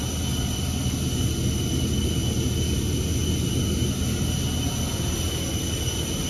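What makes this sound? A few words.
jet engine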